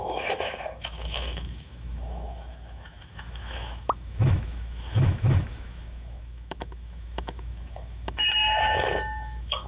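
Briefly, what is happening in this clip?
Close-miked eating sounds: bites and crunches into chocolate-coated ice cream and chocolate snacks, with wet mouth plops, clicks and gulps coming irregularly.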